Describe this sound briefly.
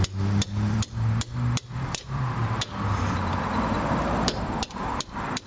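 Hammer striking a steel punch to drive the brake-pad retaining pin out of a 2005 VW Touareg rear brake caliper.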